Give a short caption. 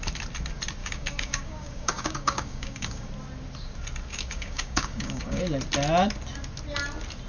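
Irregular keystrokes on a computer keyboard as text is edited. A person's voice makes a few short wordless sounds that slide in pitch.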